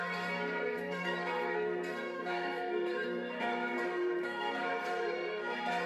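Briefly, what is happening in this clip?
Church bells, tuned C, B-flat, A-flat and F, ringing together in a continuous overlapping peal, strike after strike with no pause.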